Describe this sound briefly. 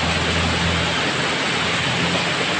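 Small waterfall pouring over rocks into a shallow pool.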